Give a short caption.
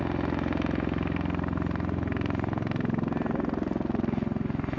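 MV-22B Osprey tiltrotor flying low with its proprotors tilted up, a loud, steady beat of rotor blades over turboshaft engine noise.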